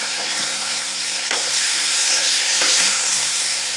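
Sprouted moth beans and onion-masala paste sizzling in oil in a stainless steel pressure cooker while a wooden spatula stirs them, with a steady sizzle and a few knocks of the spatula against the pan, the sharpest about one and a half seconds in.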